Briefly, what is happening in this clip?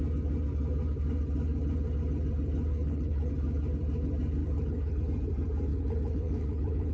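Turbocharged 6.0-litre LS V8 being started: a few clicks.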